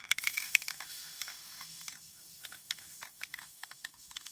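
Irregular light clicks and taps, densest in the first second and a half, with a faint hiss under them.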